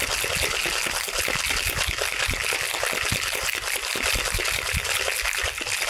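Ice and liquid rattling and sloshing inside a metal cocktail shaker tin, shaken hard and steadily with rapid knocks of ice against the metal.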